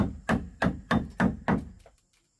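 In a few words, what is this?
chopping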